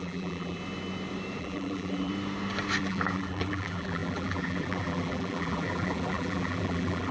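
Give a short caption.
Floatplane engine and propeller running steadily while the plane taxis on the water, heard from inside the cabin.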